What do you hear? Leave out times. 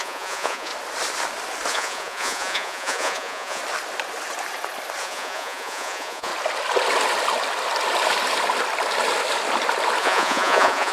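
Shallow creek running over a riffle, with footsteps through long grass.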